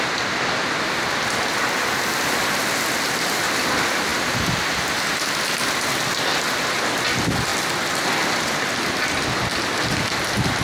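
Heavy rain pouring down in a steady, dense hiss, with a few low thumps now and then.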